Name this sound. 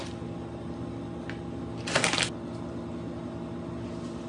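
food handling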